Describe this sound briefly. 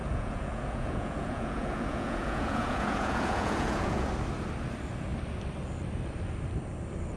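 Jet airliner engines.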